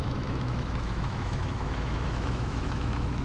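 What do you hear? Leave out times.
Car engines and exhausts running as several cars pull away across a parking lot.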